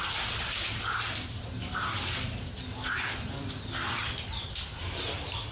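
Bare feet splashing through shallow floodwater on a hard floor, a wet slap about once a second, over a steady low hum.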